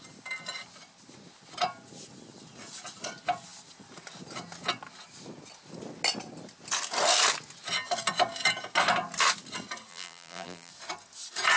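A new brake disc being worked by hand onto the rear wheel hub of a Citroen Xsara Picasso: scattered metallic clinks, knocks and scrapes as it is pushed and wiggled into place, with a few louder scrapes.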